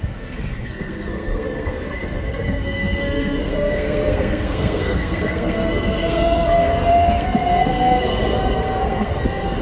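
Southern Class 377 Electrostar electric train passing close by as it pulls away from the station, with heavy wheel and rail rumble. Its electric drive gives a whine that rises slowly in pitch as the train gathers speed, and a steady high tone sounds above it. The sound is loudest a little past the middle and fades as the train draws away.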